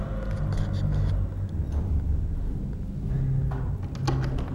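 Footsteps and the rumble of a handheld camera being carried while walking, with a few faint clicks and a steady low hum.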